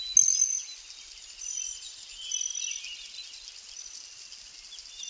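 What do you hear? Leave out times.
Several small songbirds singing and chirping, with short whistled notes overlapping all through, over a steady high hiss.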